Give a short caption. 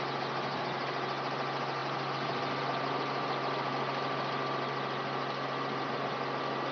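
Robinson R44 helicopter heard from inside the cabin, its six-cylinder Lycoming piston engine and rotors running steadily while it sits on the runway after an autorotation touchdown.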